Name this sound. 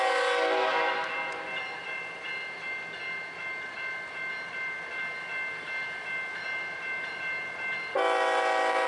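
train horn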